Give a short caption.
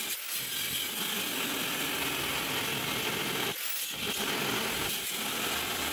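DeWalt angle grinder with a cutting disc cutting through thick-walled steel square tubing: a continuous, loud, high grinding of the disc in the metal, played back fast-forwarded.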